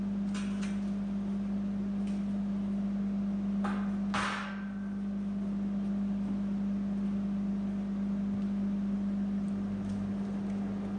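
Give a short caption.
MIG welding arc laying tack welds on a steel tube frame.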